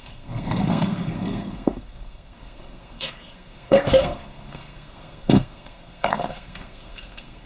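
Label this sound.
flour sieve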